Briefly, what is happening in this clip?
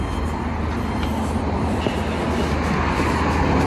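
Road traffic noise.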